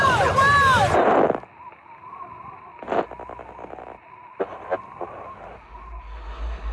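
Warbling radio interference, a run of rising-and-falling squeals, that cuts off about one and a half seconds in. A quiet stretch follows with a faint steady hum and a few soft knocks, and a low rumble swells near the end.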